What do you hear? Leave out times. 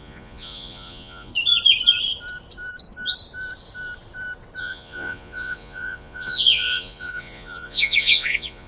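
Songbirds singing in phrases of quick chirps and trills, separated by short pauses.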